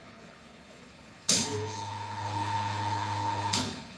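A magnetic contactor clacks in about one and a half seconds in, and a small electric motor runs with a steady mains hum. Just before the end another clack as the contactor drops out, and the hum dies away as the motor stops.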